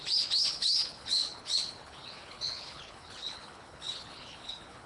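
Small birds chirping: a run of short, high chirps, loudest and quickest in the first two seconds, then fainter, sparser ones trailing off.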